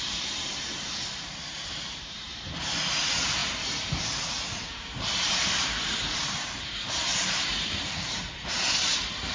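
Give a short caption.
Steam locomotive with its cylinder drain cocks open, hissing steam.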